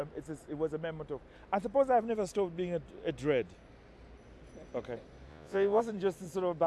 We are walking down Coldharbour Lane and across Brixton Market with the writer George Shire. He takes photographs. I fixed a bin-aural mic on his shirt… capturing his descriptions, memories and thoughts… an audio-walk through Brixton and its histories, the up-rise of black culture in the UK…
the recording is part of the NO-GO-Zones audio radio project and its collection:
13 March 2008, ~11:00